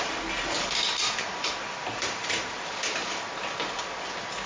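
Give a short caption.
Ratchet of a 3/8-inch-drive torque wrench clicking in short, irregular runs as the cylinder head bolts of a Yamaha 125 scooter engine are snugged down a quarter turn at a time.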